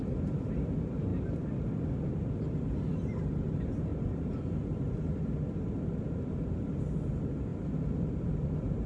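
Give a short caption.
Cabin noise of an Airbus A320 on its takeoff roll, heard from a window seat: the loud, steady rumble of the jet engines at takeoff power.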